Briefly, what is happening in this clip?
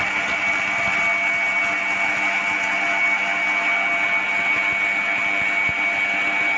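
Orpat 1200 W mixer grinder running steadily with its small stainless steel dry grinder jar, grinding dry parboiled rice into powder.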